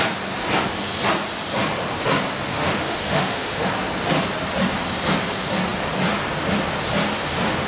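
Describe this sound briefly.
Steam locomotive chuffing at a steady, even beat, each chuff a burst of steam exhaust over a continuous hiss of steam.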